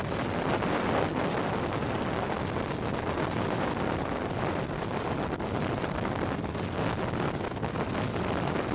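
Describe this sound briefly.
Wind rushing over the microphone of a motorbike riding at road speed, with road and engine noise blended underneath.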